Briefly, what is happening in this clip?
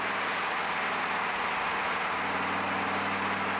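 Cars driving slowly side by side: a steady engine note whose pitch shifts in steps as the speed changes, over an even rush of wind and tyre noise.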